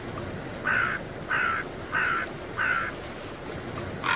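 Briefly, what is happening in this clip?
Common raven calling.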